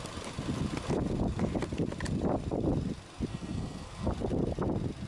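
Subaru Legacy 2.0GT's turbocharged flat-four boxer engine running with the bonnet open, its sound swelling and dropping irregularly, with a brief dip about three seconds in.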